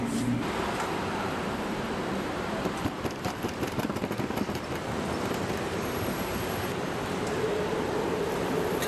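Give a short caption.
Steady street traffic noise, with roti dough sizzling as it fries in oil on a flat griddle and occasional clicks of a metal spatula.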